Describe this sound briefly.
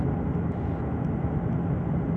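Steady drone of a Bombardier Q400's turboprop engines and propellers heard inside the passenger cabin during the descent.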